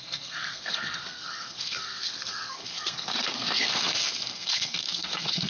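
Crushed ice and small fish tipped out of a woven plastic sack onto a wooden table: a noisy, sliding rush that starts about halfway through, with several sharp clatters.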